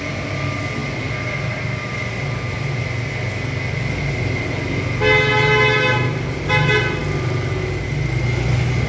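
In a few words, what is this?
vehicle horn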